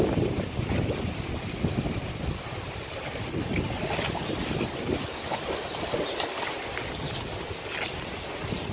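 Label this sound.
wind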